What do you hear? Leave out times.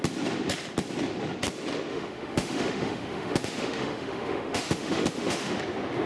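Epic Fireworks Bunker Buster multi-shot firework cake firing, shot after shot in quick succession, launches and bursts overlapping into a continuous barrage.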